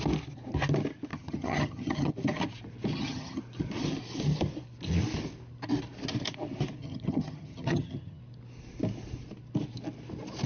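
Cardboard box lid being worked down onto its base: the cardboard scrapes and rubs, with frequent light knocks and taps as it is pressed into place.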